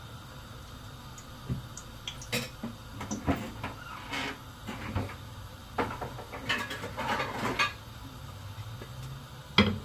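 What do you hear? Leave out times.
Kitchen clatter.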